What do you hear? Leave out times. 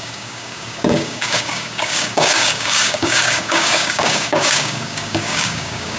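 Kitchen handling sounds.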